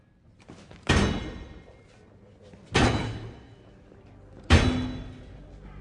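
Three heavy metallic blows about two seconds apart, each ringing and fading, from a crowbar being swung against a wall-mounted metal restroom sign to knock it down. A softer knock and a few light clatters come before the first blow.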